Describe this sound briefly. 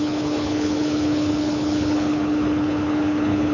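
Battenfeld HDPE corrugated-pipe extrusion line running: a steady machinery din with a constant low hum and a dense hiss.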